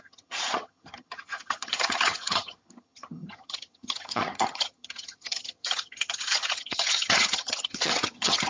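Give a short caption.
Packaging on a sealed box of trading cards being torn open and crinkled by hand.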